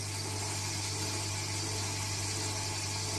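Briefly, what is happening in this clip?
Handmade coil-winding machine running steadily as it winds enamelled copper wire onto a Tesla coil form, giving a constant low hum with a fine whirring on top.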